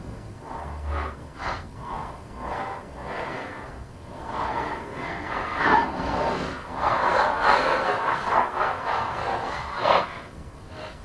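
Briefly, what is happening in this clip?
Hand work at the blade hub under a tipped-over lawn mower deck: scattered metal clicks and knocks.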